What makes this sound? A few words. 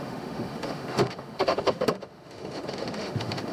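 rope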